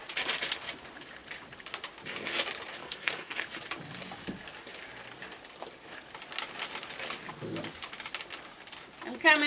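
Raccoons feeding on dry kibble and hot dog pieces: crunching, clicking and rustling from chewing and from paws and snouts in the food tray, with soft bird-like chittering calls from the young raccoons.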